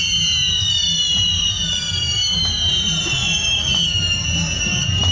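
Firework fountains spraying sparks and whistling, several high shrill tones at once that slowly fall in pitch, with a few scattered pops over a low rumble.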